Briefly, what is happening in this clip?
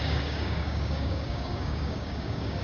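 Steady low rumble of machinery with a noisy hall background.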